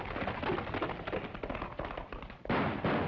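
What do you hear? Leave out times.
Horse hooves galloping on a dirt track.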